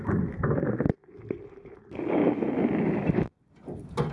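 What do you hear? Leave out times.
Muffled sloshing and rushing of water around a camera held under the surface, with many sharp clicks and knocks.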